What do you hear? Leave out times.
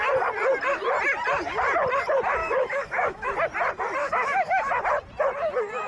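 A team of sled dogs giving a continuous overlapping chorus of high calls that rise and fall, many dogs at once with no break. This is the excited clamour of sled dogs being harnessed and hooked to the gangline before a run.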